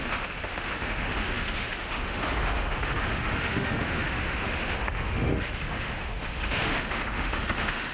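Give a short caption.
Wind noise on a GoPro's microphone mixed with the rumble and rattle of a downhill mountain bike running fast over wet dirt and rock, with frequent sharp knocks from bumps.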